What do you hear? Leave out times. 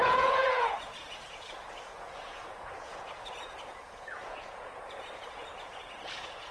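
African elephant trumpeting.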